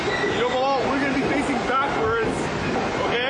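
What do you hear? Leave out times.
Steady rushing and rumbling of a rapids raft ride's conveyor lift, with water running down the ramp beneath the raft.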